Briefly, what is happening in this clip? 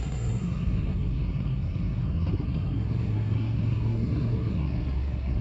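Motorcycle engine running under way, its note rising and falling several times as the throttle and speed change.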